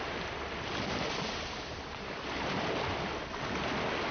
漁福村, Hsiao Liouciou Island - Small beach
At the beach, Sound of the waves
Zoom H2n MS+XY
Pingtung County, Taiwan, 1 November, ~16:00